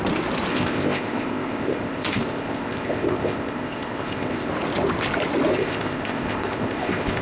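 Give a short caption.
Steady rush of river water and wind around a small fishing boat's hull, with a few sharp knocks.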